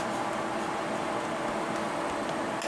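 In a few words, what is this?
computer mouse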